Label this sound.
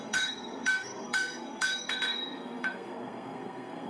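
hammer on anvil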